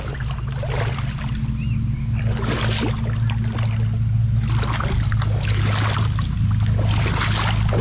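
Irregular rustling and scuffing from someone moving along a brushy lake bank while handling a fish, growing somewhat louder toward the end, over a steady low hum.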